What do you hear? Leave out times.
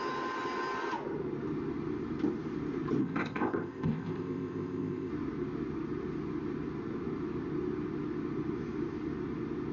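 Handheld hair dryer blowing steadily.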